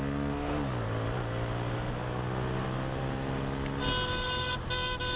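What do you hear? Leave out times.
Motorcycle engine running on the move.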